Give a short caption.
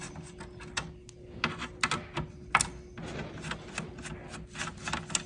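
A hand screwdriver backing small screws out of the circuit board of an old Nutone intercom unit.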